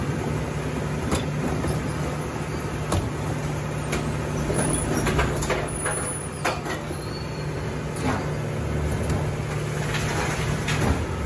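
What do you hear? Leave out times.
Mack LR rear-loader garbage truck running.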